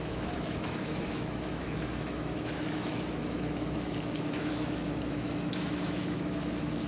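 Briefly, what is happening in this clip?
Waterfront ambience: a steady low mechanical hum, like a distant engine or machinery, under a constant rush of wind and water noise.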